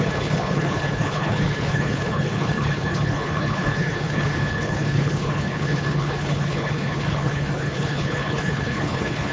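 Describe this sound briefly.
Rubber extrusion line running: a steady machine hum with a thin, steady high whine over it and a few faint clicks.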